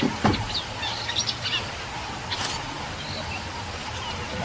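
Wild birds chirping and calling over a steady low hum, with a couple of sharp thuds in the first half-second.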